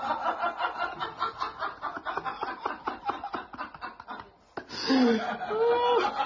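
A person laughing hard in rapid, breathy pulses for about five seconds, then, after a brief pause, a voice with rising and falling pitch near the end.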